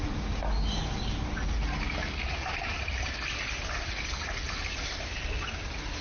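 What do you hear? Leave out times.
A steady trickle of running water, with a low rumble underneath.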